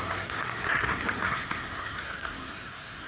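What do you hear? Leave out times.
Indistinct shouts and calls from cricket players across the field, coming in short bursts several times, picked up by a body-worn action camera. Scattered knocks and rubbing sounds from the camera on the umpire's body.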